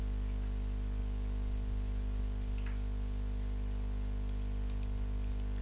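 A few faint computer mouse clicks over a steady electrical hum and hiss from the recording setup.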